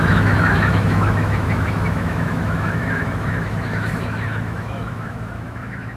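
A dense chorus of animal calls from the lake, many overlapping croaks and honks, over a steady low hum. It fades out gradually toward the end.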